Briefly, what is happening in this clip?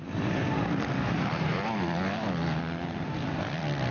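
Motocross bike engines revving on the track, pitch rising and falling as riders open and close the throttle through jumps and turns.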